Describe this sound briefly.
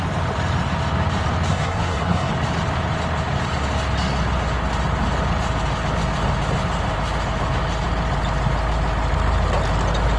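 A tractor-drawn sugar beet harvester and diesel beet trucks running steadily in the field, with a thin steady whine.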